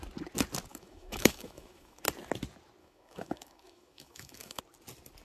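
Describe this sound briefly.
Dry twigs and forest-floor litter crunching and snapping in irregular sharp cracks.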